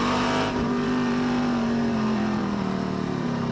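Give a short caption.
1972 Corvette race car's small-block Chevy V8 under load, heard from inside the cockpit. The note holds steady.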